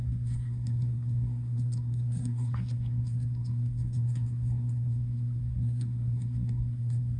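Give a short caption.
Hamster nibbling cucumber: faint, scattered small crunchy clicks and rustles, over a steady low hum that is the loudest thing throughout.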